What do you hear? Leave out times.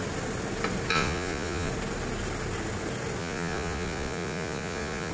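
Apple slices cooking in butter and sugar in a frying pan on the stove: a steady low sizzle under a faint hum.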